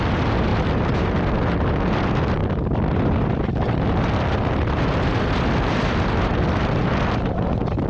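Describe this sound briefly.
Air rushing past a hang glider in flight, heard as steady wind buffeting on the microphone.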